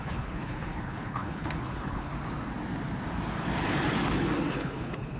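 Street traffic noise, with a vehicle passing close by about four seconds in: a swell of engine and tyre noise that rises and fades away.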